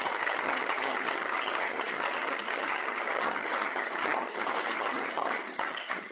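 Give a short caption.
Audience applauding.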